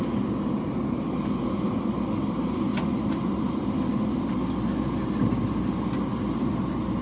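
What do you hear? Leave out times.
JCB 3DX backhoe loader's diesel engine running steadily under load while the backhoe digs.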